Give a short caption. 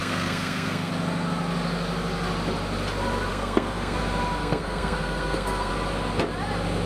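A cruise boat's engine runs with a steady, loud hum, heard from on board.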